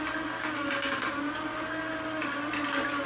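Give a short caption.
Vertical slow (masticating) juicer grinding carrot sticks: a steady motor whir whose pitch sags and recovers as each carrot loads the auger, with scattered sharp cracking as the carrots are crushed.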